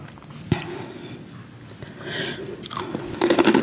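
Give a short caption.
Crunchy snack chewed close to the microphone.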